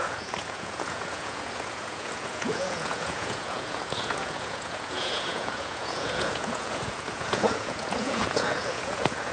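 Heavy rain falling steadily: an even patter with many sharp individual drop ticks.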